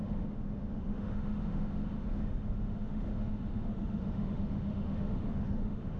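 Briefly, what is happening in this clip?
Steady cab noise of a truck at highway speed: a constant engine drone over tyre and road rumble.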